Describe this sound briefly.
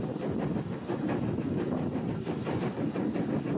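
Steam locomotive hauling a train, heard from an open carriage window just behind it: a steady hiss of steam mixed with the rumble and rattle of the train running on the rails.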